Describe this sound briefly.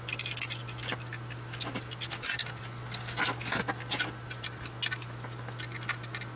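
Hands handling small metal parts and tools: irregular clicks, clinks and light scrapes of metal switch assemblies, a screwdriver and a metal chassis.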